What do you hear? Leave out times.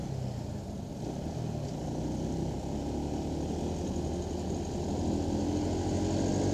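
Motorcycle engine running while riding along in traffic.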